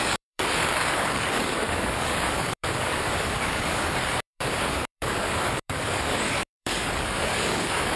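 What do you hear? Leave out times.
Freefall wind blasting the camera microphone during a tandem skydive: a loud, steady rush of noise.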